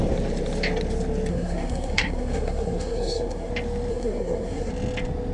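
Valtra 8550 tractor pulling a Väderstad Rapid 400C seed drill across a field: steady engine and drivetrain noise with a constant whine, and scattered light clicks from the drill. A low buffeting grows near the end.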